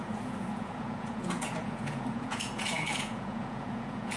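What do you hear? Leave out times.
A steady low hum.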